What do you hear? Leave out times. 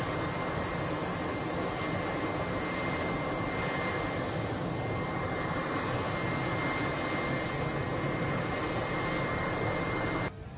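Electric air blower forcing air through a pipe into a wood-fired brick forge: a steady rushing of air and fire over a thin, constant motor whine.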